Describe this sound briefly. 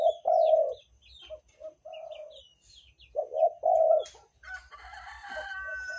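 Spotted dove cooing.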